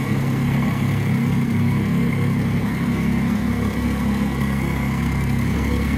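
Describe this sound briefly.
Triumph Street Triple 675's three-cylinder engine idling steadily through aftermarket SP Engineering exhausts.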